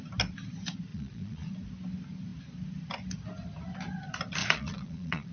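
Light, irregular clicks and taps of multimeter probe tips touching the pads of SMD LEDs on an LED bulb's circuit board, over a steady low hum.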